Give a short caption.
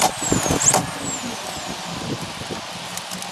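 DeWalt cordless battery nail gun firing nails through feather edge boards into the fence rails.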